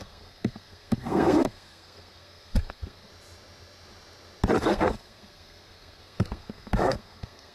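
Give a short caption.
Computer mouse clicking irregularly, with short scraping sounds of the mouse sliding across a desk while drawing in Paint.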